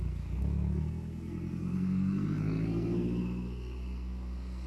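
Mazdaspeed3's turbocharged four-cylinder with a loud exhaust accelerating away hard. The engine revs up, drops in pitch at a gear change about half a second in, then revs up again and runs on a little quieter as the car moves off.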